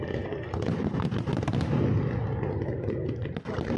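Fireworks display with many aerial shells bursting together, giving a dense, irregular run of sharp bangs and pops.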